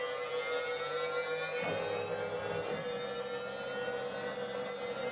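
Small CNC milling machine's spindle running with a steady whine, the higher overtones slowly rising in pitch as it gains speed. A brief low hum joins in about two seconds in.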